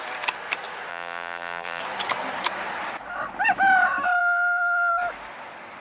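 A rooster crowing once: a few short rising notes, then a long held note that cuts off suddenly. Before it, outdoor background hiss with a few sharp clicks.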